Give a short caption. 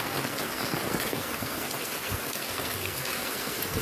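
Steady rain falling, an even hiss of rain with many separate drops ticking on nearby surfaces.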